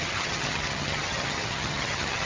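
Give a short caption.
Steady rain falling.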